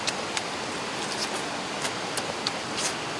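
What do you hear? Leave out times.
Steady rush of falling water, with sharp, irregular clicks of someone chewing and lip-smacking while eating fish.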